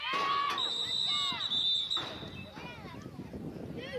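Spectators shouting and yelling. About a second in, a referee's whistle blows a steady shrill tone for about two seconds, blowing the play dead.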